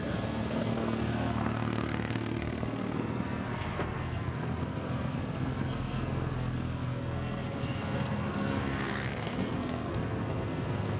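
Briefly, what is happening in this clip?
A continuous stream of motorcycles and quad bikes riding slowly past, their engines running with a steady low drone and several bikes passing close with a rise and fall in pitch.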